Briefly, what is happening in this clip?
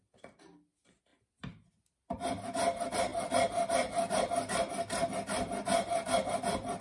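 Shinto rasp cutting into the wooden handle of a hatchet with fast back-and-forth strokes, taking the handle down into rough flat planes.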